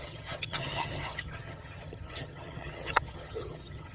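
Light, scattered clicks and cracks of dry split bamboo being handled and pried apart, with one sharper crack about three seconds in.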